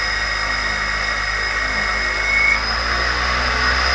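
Quadcopter brushless motors spinning their propellers on the bench for a vibration test: a steady high whine over a rushing hiss, with one tone rising briefly about two and a half seconds in.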